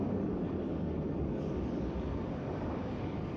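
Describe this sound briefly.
Moscow metro train pulling into the station and braking.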